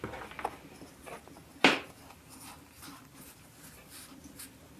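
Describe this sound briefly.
Close handling sounds of a metal pastry cutter working rolled pie dough on a floured wooden table: soft scrapes, pats and light taps.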